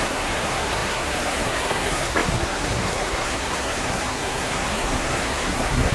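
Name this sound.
wind noise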